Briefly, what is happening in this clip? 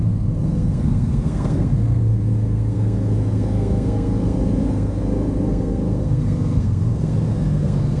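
Motorcycle engine running on the move, its pitch rising and falling repeatedly as it accelerates and eases off, over a steady rush of wind and road noise.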